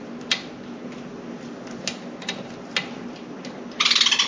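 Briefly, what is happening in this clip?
Pet budgerigars calling: about six short, loud, high calls spread out, with faint chirps and clicks in between, over a steady low hum.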